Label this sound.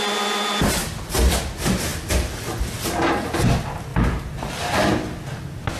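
orbital sander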